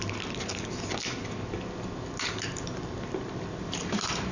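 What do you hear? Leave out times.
A man chewing a mouthful of vegan smothered chicken with rice close to the microphone: soft, wet mouth sounds with scattered short clicks.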